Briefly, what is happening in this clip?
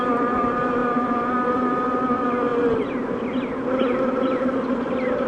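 A swarm of bees buzzing: a steady hum of many overlapping pitches.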